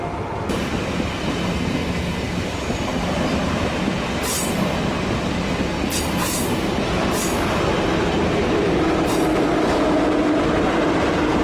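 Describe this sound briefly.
Deutsche Bahn ICE high-speed trains rolling past at a station, with wheel squeal and sharp clacks of wheels over rail joints.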